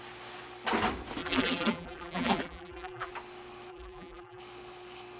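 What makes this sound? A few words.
spray foam can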